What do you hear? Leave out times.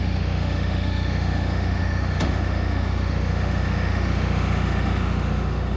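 New Holland D95B XLT crawler dozer's diesel engine running, settling to a steady idle.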